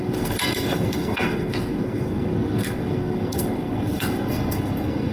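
A few light metallic clinks, about four spread over several seconds, as a stainless steel milk pitcher of steamed milk foam is handled and tipped to pour. A steady low hum of café equipment runs underneath.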